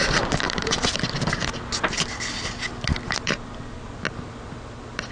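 Handling noise from a phone camera being turned around in the hand: close rustling and scraping for about three seconds, then a sharp click, followed by a couple of fainter ticks.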